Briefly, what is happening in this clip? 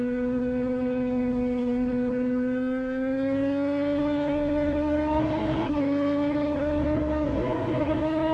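Sport motorcycle engine running continuously with a strong, fairly steady note.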